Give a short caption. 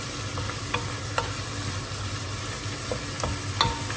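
Diced carrots and celery sizzling in a hot pot on the stove as a wooden spoon stirs them, with a few light knocks of the spoon against the pot.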